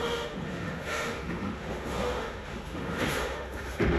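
A person exercising hard during burpees: soft, heavy breaths about once a second, then a loud thud about four seconds in as hands slap down onto the rubber floor mat at the start of the burpee.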